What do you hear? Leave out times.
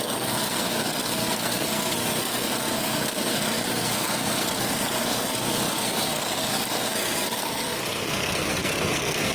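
Outrigger boat's engine running steadily while the boat is under way.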